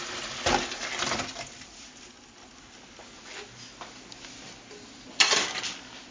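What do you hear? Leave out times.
Hot water from a pot of boiled green bell peppers poured into a colander in a kitchen sink.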